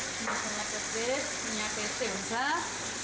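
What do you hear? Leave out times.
Fish curry frying in hot oil in a wok, a steady sizzle, with a few light knocks of a spoon.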